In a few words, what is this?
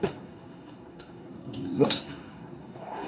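hand tools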